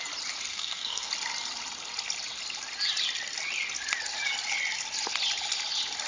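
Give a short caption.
Water trickling and splashing steadily into a garden fish pond.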